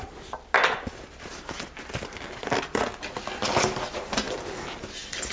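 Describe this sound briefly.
Knobby bicycle tire being worked off its rim by hand: irregular rubber scraping and rubbing against the rim as the stuck bead is pulled free.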